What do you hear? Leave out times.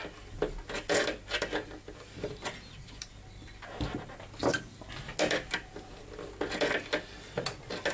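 Steel pliers and a small steel security screw being handled on a tabletop: a run of short, irregular metallic clicks and knocks, some in quick clusters.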